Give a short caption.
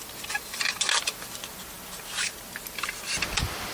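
Hands handling a clear plastic case and a portable cassette player: scattered sharp plastic clicks and snaps, with stretches of low rubbing and handling noise.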